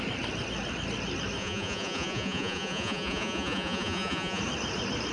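Street traffic noise, with cars passing on the road, and a faint high wavering tone running through it.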